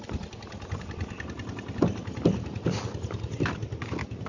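A low, steady background rumble, with a series of sharp, irregular knocks, about two a second, in the second half.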